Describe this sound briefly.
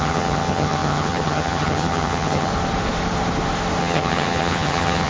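A small motorboat's outboard motor runs at a steady cruising speed while the boat is under way, heard from on board. It makes an even, unchanging hum with several held tones.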